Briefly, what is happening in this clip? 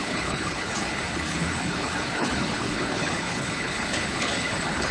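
Automatic feed-pushing robot running along the feed alley: a steady mechanical hum with a faint, steady high whine and a few scattered light clicks.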